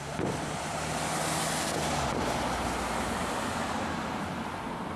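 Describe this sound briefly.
Aerial fireworks shells bursting.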